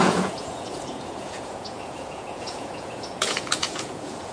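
A quick cluster of light clicks and knocks about three and a half seconds in, from a plastic bottle being handled, over quiet outdoor background.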